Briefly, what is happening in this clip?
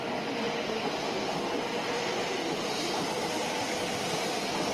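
E7-series Shinkansen train rolling slowly along a station platform: a steady rumble of wheels on rail with a constant hum.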